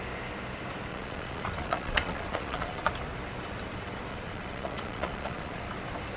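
Steady background hiss with scattered sharp clicks from the computer's controls being pressed: a cluster of about six clicks around two seconds in, and three more near five seconds.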